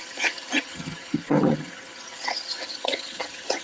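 Chicken pieces frying in hot fat in an enamelled cast-iron casserole: irregular crackles and pops over a faint sizzle, one louder pop about one and a half seconds in.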